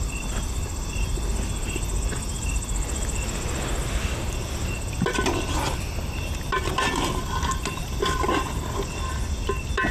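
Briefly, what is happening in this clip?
Steady, high-pitched insect chirring in the background.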